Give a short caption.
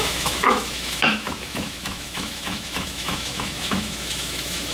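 Chef's knife rock-chopping garlic on a wooden cutting board: irregular clusters of sharp knocks as the blade hits the board. A steady, faint frying sizzle from the pan of caramelizing onions runs underneath.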